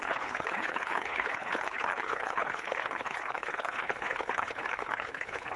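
Crowd in the stadium stands applauding: dense clapping that falls away at the very end.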